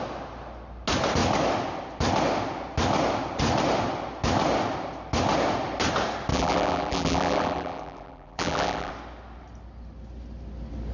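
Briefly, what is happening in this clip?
Handgun shots echoing in an indoor range.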